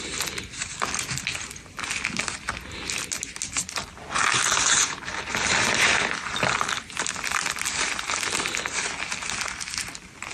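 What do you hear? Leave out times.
Hands crushing and squeezing fresh Spri gym chalk blocks in a plastic tub: irregular soft crunching and crumbling of chalk pieces into powder.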